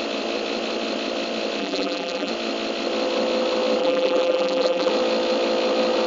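Walthers N-scale 130' turntable's drive motor turning the bridge with a steady electric whine of several tones. A higher tone joins about three seconds in, and the sound grows a little louder.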